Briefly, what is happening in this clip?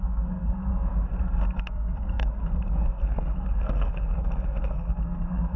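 Wind buffeting a helmet camera's microphone as a mountain bike descends a dirt trail at speed: a loud, steady low rumble, with tyre noise on the gravel and scattered sharp clicks and rattles from the bike over rough ground.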